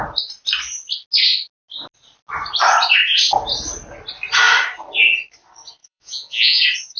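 Newborn chicks peeping in many short, high-pitched chirps, with a few duller knocks and rustles among them.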